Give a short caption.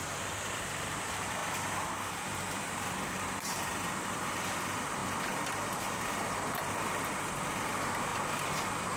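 Sharp clicks and knocks of a ramen vending machine's hinged delivery flap and a bowl being lifted out of the hatch, over a steady hum and passing road traffic.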